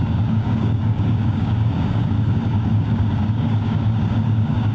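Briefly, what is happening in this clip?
Grumman Ag Cat's Garrett TPE331-6 turboprop engine and propeller running steadily in flight, heard from inside the open-sided cockpit as a loud, heavy low drone. The drone carries the uncomfortable resonance this airplane produces.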